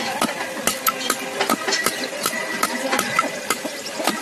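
A large curved knife chopping at the end of a bamboo stick resting on a wooden block, trimming off waste. Quick, sharp chops, about three a second.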